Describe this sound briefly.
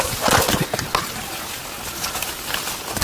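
Bicycle jolting along a rough, overgrown track: scattered knocks and rattles over a steady rustle.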